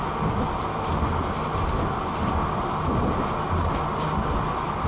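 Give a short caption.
Tram running at steady speed, heard from inside the passenger car: continuous rumble of the wheels on the rails with irregular clicks and knocks from the track, and a faint steady whine over it.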